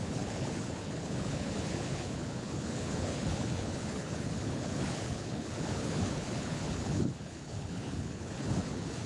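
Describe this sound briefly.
Floodwater rushing through a dam's open spillway gates in a heavy flood release, with 24 of its 25 gates raised.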